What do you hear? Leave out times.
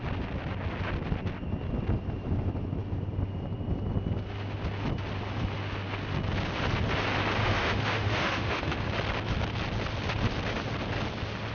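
Wind buffeting the action camera on a moving 2005 BMW K1200S, with the bike's inline-four engine running steadily underneath.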